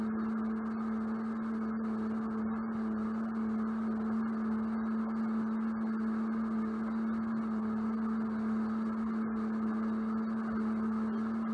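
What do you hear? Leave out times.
Sea-Doo jet boat's engine running steadily under way, a constant droning hum, with water rushing along the hull beneath it.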